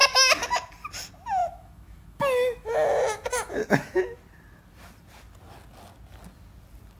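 A baby laughing in short bursts of high, wavering giggles during the first four seconds, then falling quiet.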